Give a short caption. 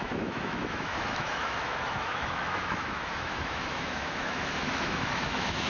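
Steady road traffic noise with wind on the microphone.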